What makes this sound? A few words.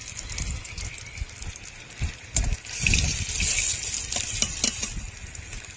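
frying oil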